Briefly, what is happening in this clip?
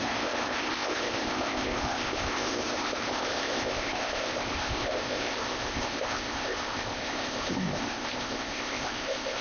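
Mountain stream running over rocks, a steady rushing and trickling.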